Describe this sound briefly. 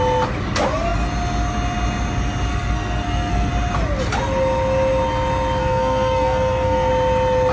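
Tow truck hydraulic pump whining steadily.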